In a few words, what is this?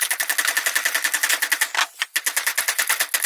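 ratchet wrench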